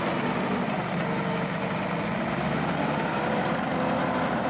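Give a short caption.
Kubota SVL75 compact track loader's diesel engine running steadily as the machine drives about on its rubber tracks.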